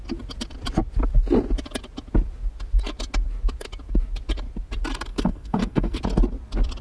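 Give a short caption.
Hand work on a diesel parking heater's metal top plate and fittings: irregular clicks, scrapes, rattles and knocks of a screwdriver and small metal hardware, with dull handling thumps.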